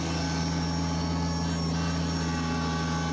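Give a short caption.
Kubota BX1870 compact tractor's small three-cylinder diesel engine running steadily, a constant low drone while it pushes snow with the front plow.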